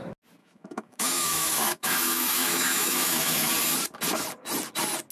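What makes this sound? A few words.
drill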